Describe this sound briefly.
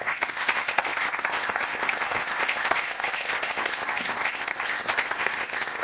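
Audience applauding, a dense patter of many hands clapping.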